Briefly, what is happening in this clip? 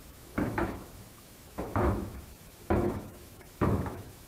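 Footsteps climbing a narrow staircase.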